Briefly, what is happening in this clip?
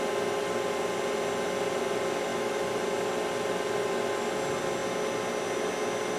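CNC vertical machining center spindle spinning with the axes moving through an adaptive toolpath, cutting air above the table.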